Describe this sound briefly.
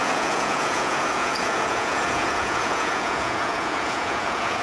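Deutsche Bundesbahn VT 08 diesel multiple unit rolling slowly past, its running gear rumbling steadily on the track.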